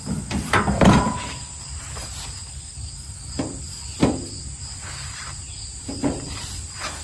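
Square metal fire pit being lifted off a garden cart and set down on the grass: one sharp metallic clank with a short ring about half a second in, then a few softer knocks as it is shifted into place. A faint steady insect trill runs behind.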